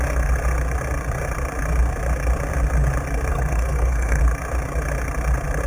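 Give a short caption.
Steady wind and riding rumble on a bicycle-mounted camera rolling over wet beach sand: a deep, unbroken rumble with a hiss above it.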